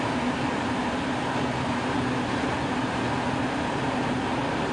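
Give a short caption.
XCMG cold-recycling machine at work: its diesel engine running under load while the rotor mills up the old road surface, a steady heavy machine noise.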